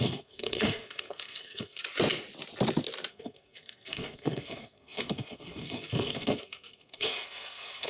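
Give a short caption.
Cardboard router packaging being slit with a small blade and opened by hand: a run of short scrapes, tears and rustles with a few sharp taps.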